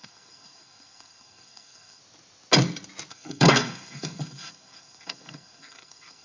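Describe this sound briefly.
A man clambering onto an overturned car.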